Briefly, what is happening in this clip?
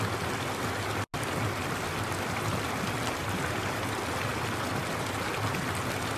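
Steady running-water sound like a flowing stream, used as the masking track of a subliminal-affirmation recording.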